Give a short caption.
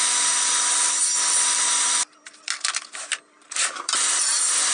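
Table saw running with a steady whine and hum while timber is crosscut on a sled.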